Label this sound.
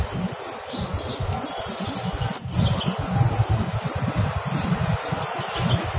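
cricket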